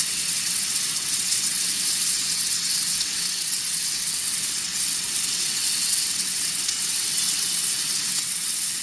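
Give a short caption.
Submerged arc weld running under a bed of granular flux on a steel beam: a steady crackling sizzle, with a steady low hum underneath.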